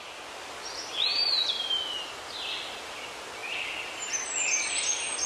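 Birds chirping and whistling over a steady outdoor hiss. A clear whistle rises and then slides down about a second in, with shorter chirps through the rest.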